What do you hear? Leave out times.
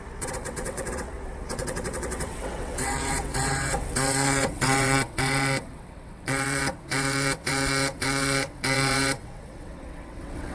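Pneumatic dot pin marking machine stamping characters into a cast aluminium part: the stylus hammers rapidly in a buzzing rattle, in short bursts with brief pauses between characters.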